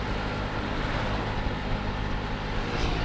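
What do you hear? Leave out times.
A small automatic scooter's engine running steadily while riding along a road.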